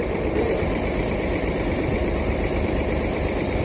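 An engine idling steadily, a constant low rumble.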